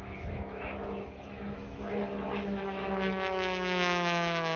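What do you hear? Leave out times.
MXS-RH aerobatic plane's propeller engine running steadily overhead. It grows louder.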